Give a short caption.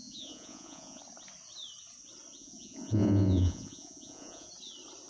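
Steady high drone of insects.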